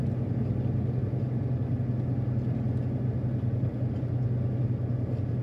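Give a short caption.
Semi truck's diesel engine and road noise heard inside the cab while cruising, a steady low drone.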